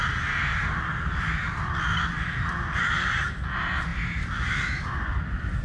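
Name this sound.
animal calls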